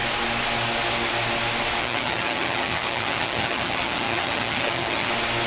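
Steady workshop background noise: an even hiss under a low electrical hum with several overtones, unchanging throughout.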